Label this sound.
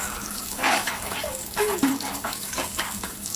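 frying food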